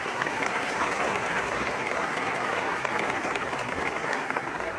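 An audience applauding: many hands clapping at once. The applause starts abruptly and eases off near the end.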